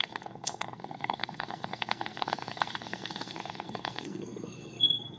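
Water bong bubbling rapidly for about four seconds as smoke is drawn through it, after two sharp clicks.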